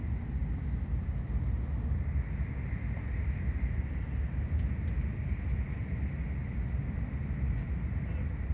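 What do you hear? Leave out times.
Steady running noise of a Tokaido Shinkansen train heard from inside a passenger car: a deep, even rumble with a faint steady high-pitched whine through it.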